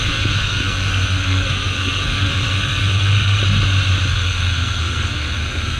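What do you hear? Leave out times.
Kawasaki ZRX1200's inline-four engine running under way over a steady rush of wind.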